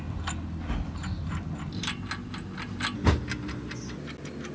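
Irregular small metallic clicks and taps as the timing-belt sprocket and its centre bolt on a Hyundai Accent petrol engine are handled, with one louder knock about three seconds in. A steady low hum runs underneath.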